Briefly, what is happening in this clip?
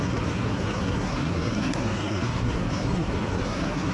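Steady rushing of a fast river in spate, running high and turbid right past the bank.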